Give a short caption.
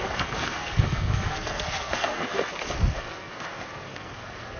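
Wind buffeting the microphone over running river water.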